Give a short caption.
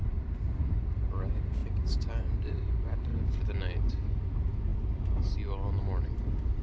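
Steady low rumble of a moving sleeper train heard inside the carriage, with occasional short knocks and rattles and indistinct voices.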